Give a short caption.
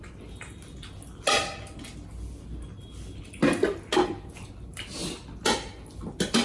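People eating with their hands from plates.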